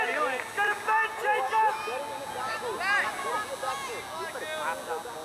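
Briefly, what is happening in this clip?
Voices calling and shouting across an outdoor soccer pitch during play, several at once and not clearly worded. They come in bursts with quieter lulls in between.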